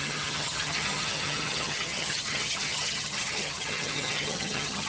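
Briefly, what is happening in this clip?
Tap water running and splashing into a stainless steel sink as an eel fillet is rinsed under the stream by hand.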